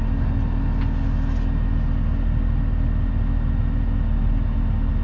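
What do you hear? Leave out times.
Fendt tractor engine running, heard from the cab.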